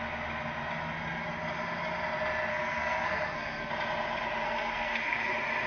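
Simulated diesel truck engine from the model's Tamiya MFC-01 sound unit, running steadily through its small speaker as the RC truck drives. It grows a little louder about one and a half seconds in.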